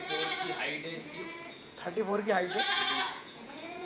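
A goat bleating twice: two long, wavering calls about a second and a half apart, the second louder.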